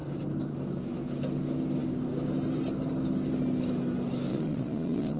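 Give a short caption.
Heavily loaded dump truck's diesel engine pulling steadily under load up a rising gravel road, a low, even drone, with a few sharp ticks scattered through it.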